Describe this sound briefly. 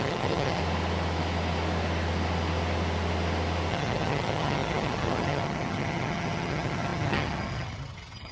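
Diesel forklift's Isuzu engine running at raised revs under hydraulic load while the bale clamp is lifted up the mast.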